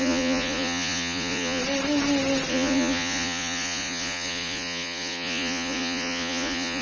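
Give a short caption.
A jeweller's handheld rotary tool with an abrasive rubber bit grinding and smoothing the facets of a 16k gold ring.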